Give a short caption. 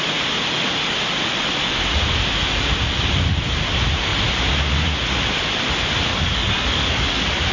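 Steady rushing of river water flowing fast over a shallow gravel bed.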